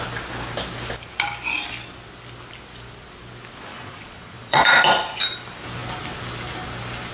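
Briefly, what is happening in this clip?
Kitchen utensils knocking and clinking against a ceramic bowl and a pot.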